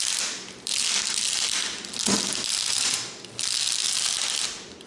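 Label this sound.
glass stones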